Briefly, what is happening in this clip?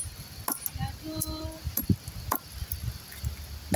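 Steel hammer head striking a small green fruit on concrete: about ten sharp knocks at irregular intervals as the fruit is crushed.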